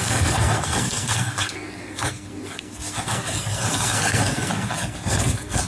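Plastic scraping and rattling as a 3D-printed R2-D2 dome mechanism is turned by hand on a wooden workbench, with one sharp click about two seconds in.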